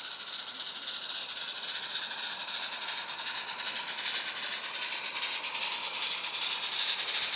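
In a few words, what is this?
model steam locomotive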